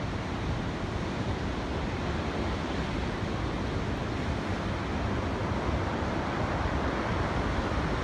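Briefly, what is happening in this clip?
Steady rush of sea surf and coastal wind, with the wind buffeting the microphone.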